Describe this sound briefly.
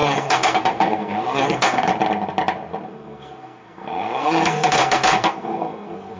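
Hyundai Veloster N's turbocharged 2.0-litre four-cylinder coasting down from a dyno pull with falling revs, breaking into two bursts of loud exhaust pops and crackles.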